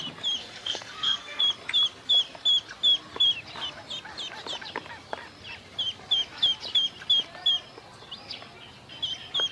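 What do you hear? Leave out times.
Black chicks and yellow ducklings peeping.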